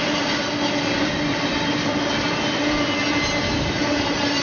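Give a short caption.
BNSF double-stack intermodal train's container well cars rolling past: a steady rumble and clatter of steel wheels on rail.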